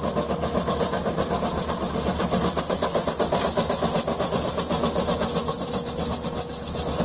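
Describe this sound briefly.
Föckersperger tracked vibratory cable plow running under load, its engine and vibrating plow blade making a steady, fast rattle as it plows duct into the ground.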